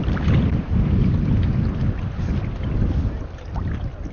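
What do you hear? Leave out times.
Wind buffeting the microphone: a heavy, uneven low rumble that rises and falls with the gusts.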